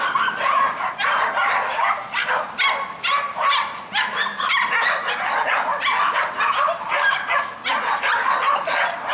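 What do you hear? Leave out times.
Many dogs barking and yipping without pause, the barks overlapping one another.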